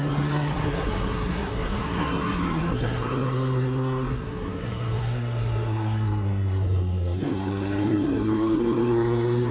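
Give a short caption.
Yamaha YXZ 1000R side-by-side's three-cylinder engine running under load on sand. The revs rise and fall repeatedly, with a few sudden drops in pitch.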